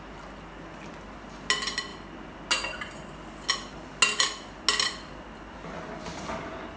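Slotted metal spoon clinking against a metal cooking pot about six times, sharp ringing knocks, as soaked basmati rice is tipped and scraped from a bowl into boiling water and stirred. A steady low hiss of the pot at a rolling boil runs underneath.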